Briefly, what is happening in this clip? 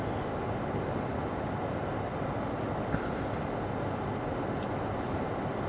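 Steady low hum inside a car's cabin, with the engine idling while the car is stopped in traffic.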